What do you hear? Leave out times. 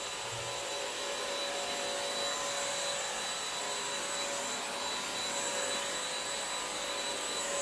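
Bissell CrossWave wet-dry mop vac running steadily over a tile floor, its motor giving a constant whine over the rush of suction, with a couple of brief knocks.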